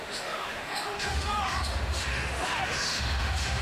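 Basketball game court sound: a ball being dribbled on a hardwood floor and sneakers squeaking in short chirps, over arena crowd noise that swells about a second in.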